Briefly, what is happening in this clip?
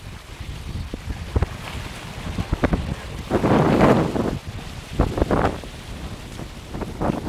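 Wind buffeting the microphone in uneven gusts, over surf washing and breaking against the boulders of a rock jetty.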